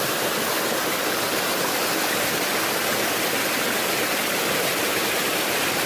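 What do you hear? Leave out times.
Waterfall spilling down a tall, stepped rock face: a steady, even rush of falling water.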